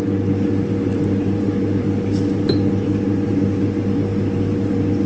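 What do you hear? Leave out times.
A steady electric appliance hum: a low drone with several even tones above it, unchanging throughout, with a few faint clicks.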